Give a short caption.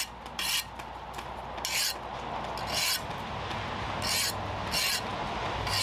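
A hand file rasping across the edge of a freshly quenched leaf-spring steel knife blade in a file test for hardness.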